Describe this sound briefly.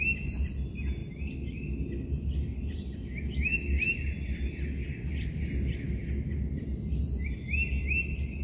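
Songbirds singing in woodland at dawn.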